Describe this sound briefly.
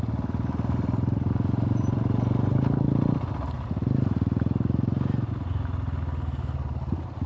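Royal Enfield Himalayan's single-cylinder engine running under way, a low steady exhaust note that eases off and picks up again with the throttle several times.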